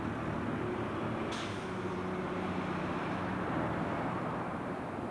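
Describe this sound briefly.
Buses and road traffic running past, diesel engines humming at changing pitch over a steady roadway noise, with a few brief sharp sounds at intervals.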